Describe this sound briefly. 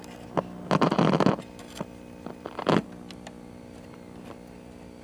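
Steady buzzing hum from a 1974 Wards Airline portable color tube TV's speaker, with no program sound: a slight hum that sounds like the vertical deflection more than anything.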